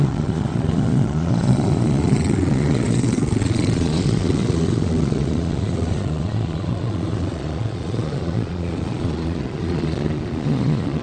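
Several quarter midget race cars with small single-cylinder Briggs & Stratton Animal engines running together on a dirt oval, a steady engine sound that rises and falls slightly as the pack circles.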